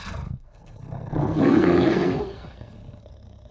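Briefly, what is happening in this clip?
Brown bear growling.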